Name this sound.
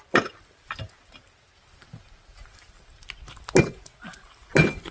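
chopping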